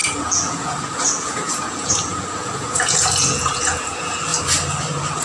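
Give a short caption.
A spoon stirring a liquid mixture in a small stainless-steel saucepan: scattered light clinks and scrapes of the spoon against the pan, with soft wet, drip-like liquid sounds.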